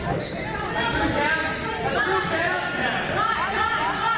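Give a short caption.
Basketball game sounds in an echoing school gym: a ball dribbling and bouncing on the hardwood, sneakers squeaking, and players and spectators calling out.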